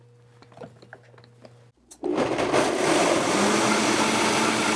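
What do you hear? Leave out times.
Two light knocks.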